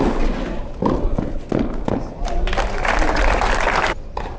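Tennis ball being hit in a rally: four sharp racket strikes spread over the first two and a half seconds, then about a second of dense noise that cuts off sharply.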